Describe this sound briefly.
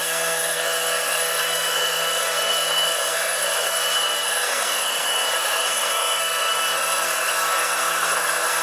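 Jakadofsky Pro 6000 model gas turbine and rotor of a large RC scale Eurocopter EC-120 helicopter, a steady high turbine whine with several whistling tones over rotor noise.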